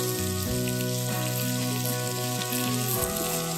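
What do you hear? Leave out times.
Sliced carrots, mushrooms, onion and chopped garlic sizzling in hot oil in a frying pan while a spatula stirs them.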